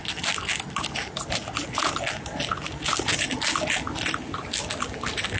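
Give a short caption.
Crackling and rustling handling noise on a body-worn police camera as its wearer moves about: a dense, irregular run of sharp clicks and crunches from the microphone rubbing against clothing.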